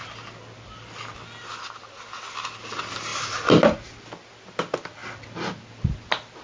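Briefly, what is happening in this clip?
Handling noise on a 3D-printed plastic RC boat hull.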